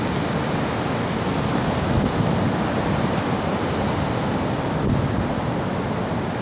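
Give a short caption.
Ocean surf washing on the beach, a steady rush of noise.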